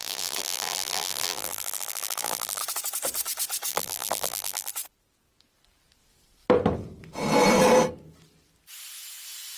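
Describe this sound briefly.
A stiff-bristled hand brush scrubbing the wet, rusty steel of an axe head in quick back-and-forth strokes.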